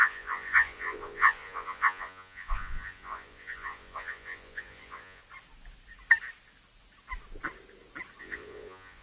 (HYDRO) Frogs in the deep
Mating season in this pond full of frogs. Hydrophones were thrown deep into the pond. Croaking and squeaking. Some gain and cleanup applied in iZotope RX.
Stereo recording made with JrF d-series hydrophones into a Tascam DR-100mkiii thru Hosa MIT-129 Hi-Z adapters.